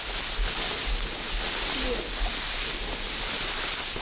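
Wind across an open wheat field, with an irregular low rumble of wind buffeting the microphone under a steady hiss.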